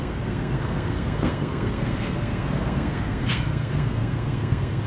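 A steady low rumble, like a running engine or nearby traffic, with one sharp knock about one and a half seconds in and a brief high hiss about three and a half seconds in.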